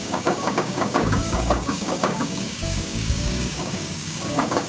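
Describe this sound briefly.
Diced chicken and onion sizzling in olive oil in a nonstick frying pan, being lightly stir-fried to finish cooking the chicken through.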